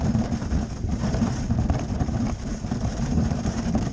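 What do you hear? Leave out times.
Plastic sledge being towed over snow, heard through a camera mounted on it: a continuous scraping rumble from its hull sliding over the snow, with a few bumps.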